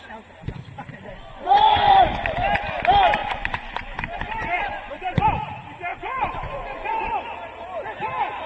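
Footballers shouting and calling to each other across the pitch, loudest and busiest from about one and a half seconds in, with a few sharp knocks of the ball being kicked among the shouts.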